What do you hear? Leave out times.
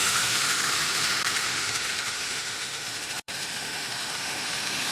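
Vintage Märklin H0 model trains running on tinplate M-track: wheels clattering over the metal rails with the AC motors whirring and humming underneath. It swells and fades as locomotives pass close by.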